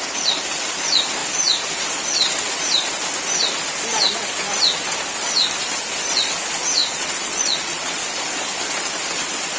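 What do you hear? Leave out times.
Steady rain falling on wet ground and leaves.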